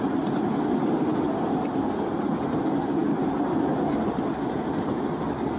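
Steady running noise of a 7¼ in gauge miniature train moving along its track, heard from on board, with a few faint clicks.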